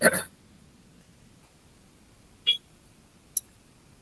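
A single short spoken "yeah" just after the start, then low background from the call, broken by a brief small sound partway through and a faint click near the end.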